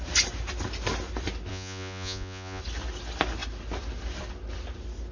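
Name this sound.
plastic bag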